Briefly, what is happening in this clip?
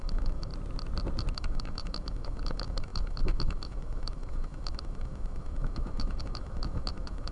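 Wind buffeting and road rumble on a camera riding on a moving scooter, with a fast, continuous patter of small clicks and rattles.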